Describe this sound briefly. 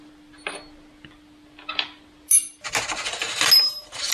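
Metal clicks, clinks and rattles as the rear wheel of a Honda XR400 dirt bike is taken off by hand: the axle and chain adjuster are worked loose and the chain comes off the sprocket.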